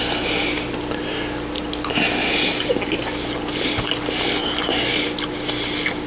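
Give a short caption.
A person chewing a mouthful of Braunschweiger, a soft liver sausage: quiet, wet mouth sounds with a few faint clicks and no crunch, over a steady low hum.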